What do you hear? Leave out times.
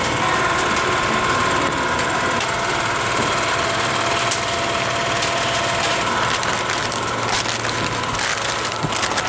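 Sheets of paper rustling and crinkling under hands as raw chicken is laid on them.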